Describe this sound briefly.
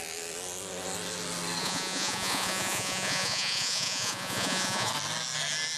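Small two-stroke engines of retro mopeds buzzing and revving around a dirt motocross track, several at once, their pitch rising and falling as the riders accelerate and ease off.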